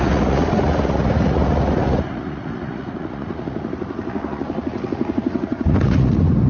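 A missile's rocket motor rushing as it leaves an Apache helicopter, cutting off sharply about two seconds in. Then a helicopter's rotor beat grows steadily louder, until a loud explosion hits near the end.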